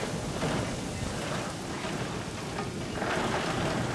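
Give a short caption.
Heavy thunderstorm downpour.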